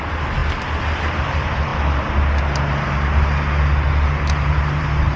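Steady road traffic, with a vehicle's low engine hum swelling and fading in the middle as it passes. A few short, high calls from gulls flying overhead.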